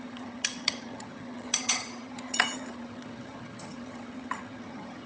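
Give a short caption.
A metal spoon and plastic syringe clinking and tapping against a small stainless steel bowl, with crinkles from a plastic zip bag, as puppy food is scooped and stirred.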